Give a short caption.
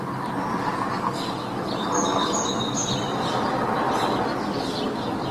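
Small birds chirping over and over over a steady background noise.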